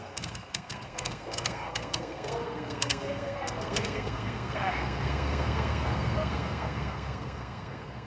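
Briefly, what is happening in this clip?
Modified pulling tractor's engine at full throttle pulling the sled.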